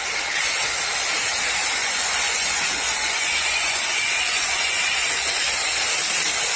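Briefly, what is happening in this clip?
Battery-powered toy trains running on plastic track: a steady mechanical whir and hiss of the small motors and wheels.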